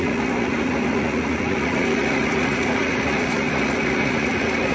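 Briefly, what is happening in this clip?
A 1943 American Pacemaker 20x48 engine lathe, driven by a three-phase electric motor, running steadily while turning a metal shaft. The sound is a constant hum of motor and headstock gearing, with several steady tones over a machine hiss.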